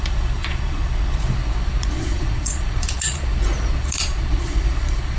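A few faint, sharp metallic clicks of steel tweezers against an Assa oval lock cylinder and its small pins as the pins are picked out one by one, the loudest about three and four seconds in.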